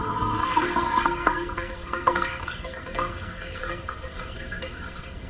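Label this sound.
bathtub drain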